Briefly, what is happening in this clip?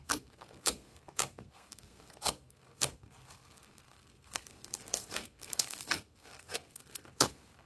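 Thick glossy slime being squeezed, pressed and stretched by hand, giving irregular sticky pops, clicks and crackles as it pulls apart.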